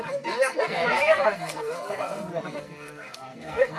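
People talking, voices overlapping in the first half and growing quieter near the end.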